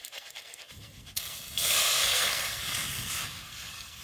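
Rice flour rattling softly through a plastic sieve, then water poured from a mug into a wok on a wood-fired clay stove: a loud splashing hiss for about a second and a half in the middle, then fading, over a low rumble.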